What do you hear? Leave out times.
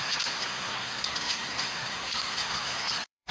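Trail camera's own microphone at night: a steady hiss.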